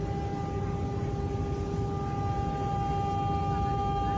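CNC router spindle whining steadily at a fixed pitch while it carves a wooden column turning on the 4-axis rotary, over the rough noise of the cut. It gets slightly louder from about halfway.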